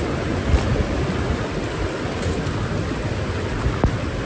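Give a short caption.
Steady rush of flowing water.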